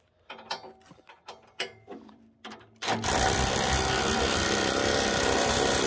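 Ryobi cordless impact wrench hammering a nut onto a 3/4-inch grade 8 bolt through a steel loader bucket, snugging it down. It runs for about three seconds from halfway through and stops suddenly, after a few knocks and clicks of the tool and socket being handled.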